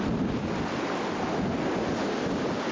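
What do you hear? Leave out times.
Steady rush of sea water breaking and foaming along the steamship's hull as she steams ahead, mixed with wind buffeting the microphone.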